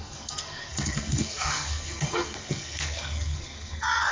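Typing on a computer keyboard: a few scattered key clicks over a low steady hum, with a short, louder call near the end.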